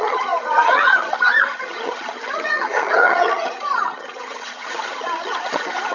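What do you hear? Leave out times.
Children's high-pitched voices shouting and calling over splashing water from play on a pool floatie, with a steady low hum underneath.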